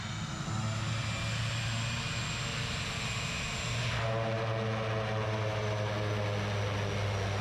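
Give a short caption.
Engine and propeller of a single-engine skydiving jump plane running steadily. Its tone jumps abruptly in pitch and level a few times.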